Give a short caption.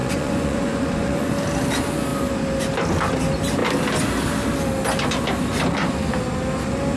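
JCB 3DX backhoe loader's diesel engine and hydraulics running steadily with a constant whine that sags in pitch briefly a few times as the backhoe arm takes load.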